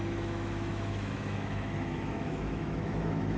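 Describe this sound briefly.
Yanmar B27 mini excavator's three-cylinder Yanmar 3TNE82A diesel running steadily while the boom, arm and bucket are worked hydraulically. The engine note shifts in pitch and strength as the hydraulics take load, with a few sharp knocks.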